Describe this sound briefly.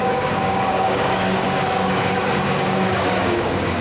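A GB Railfreight Class 66 diesel freight train passing.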